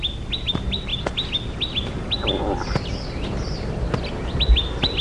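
Small bird chirping: a quick run of short high notes, each falling in pitch, that breaks off about halfway for a few different, higher calls and starts again near the end.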